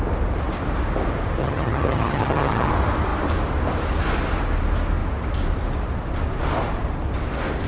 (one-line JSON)
{"title": "Rue Sleidan, Strasbourg, Frankreich - evening, before new years eve", "date": "2019-12-30 19:30:00", "description": "sound recording from the balcony on the second floor. evening, before new year's eve, a few bangs, some traffic, car doors, pedestrians, bells. zoom h6", "latitude": "48.59", "longitude": "7.77", "altitude": "146", "timezone": "Europe/Paris"}